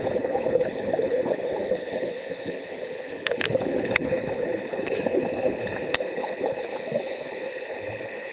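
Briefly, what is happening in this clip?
Underwater scuba sound: a diver's regulator breathing.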